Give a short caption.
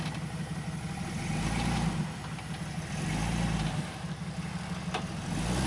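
Jeep Wrangler YJ engine running at low speed as the Jeep crawls off-road, with the throttle opened in three short surges that swell and fade.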